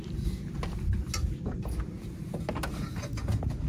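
Shoes and hands knocking on the rungs of an Owl rear van ladder as someone climbs it: scattered light clicks and knocks over a steady low rumble.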